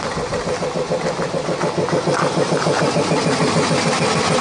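Homemade single-cylinder air compressor pump, driven through a set of pulleys by a small 500 W electric motor, running and charging its tank with a steady rapid pulsing beat that grows louder.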